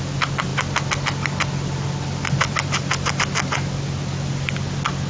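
A cockatiel's beak giving quick 'kisses' against a person's lips and nose: two quick runs of small sharp clicks, about seven a second, then two single clicks near the end.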